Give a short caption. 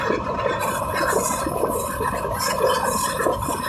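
Passenger train coach running along the track, heard at its open door.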